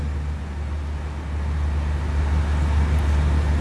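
A steady low hum under an even background rush, with no speech, during a pause in a talk.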